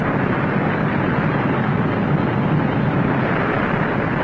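Steady rushing, rumbling noise of a vessel under way at sea, with no distinct tones or beats.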